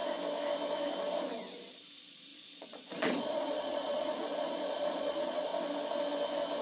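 Electric table power feed motor on a mill/drill, running steadily. About one and a half seconds in it winds down to a stop, then starts again with a sharp click just after three seconds and runs on.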